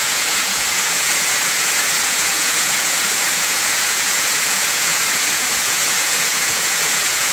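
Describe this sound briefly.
Benton Falls, a 65-foot waterfall, running at low flow down stepped rock ledges: a steady rushing of falling water.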